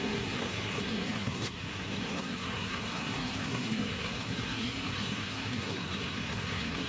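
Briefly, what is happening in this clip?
Small fishing boat's engine and hydraulic net hauler running steadily while hauling in a gillnet: a constant low drone over a wash of machinery and water noise.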